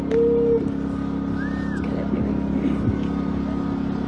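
A steady low mechanical hum, as of a motor running, with a short held tone about half a second in and a faint brief chirp about halfway through.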